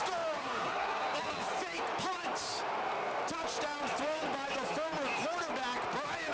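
Game broadcast audio: a play-by-play announcer's excited voice calling the run without a break, over steady stadium crowd noise.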